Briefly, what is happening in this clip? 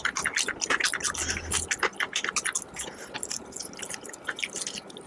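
A person biting and chewing crispy Popeyes fried chicken close to the microphone: a dense, irregular run of crackling crunches and chewing clicks.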